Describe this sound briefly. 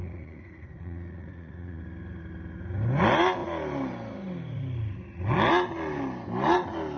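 Twin-turbocharged 6.2 L V8 of a C8 Corvette running at its first fire-up after the turbo kit was installed.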